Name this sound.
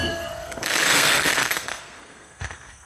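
firework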